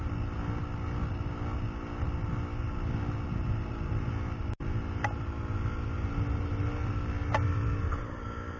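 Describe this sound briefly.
Yamaha WR450F single-cylinder four-stroke dirt bike engine running at a steady cruise, heard from on board with heavy wind rumble on the microphone.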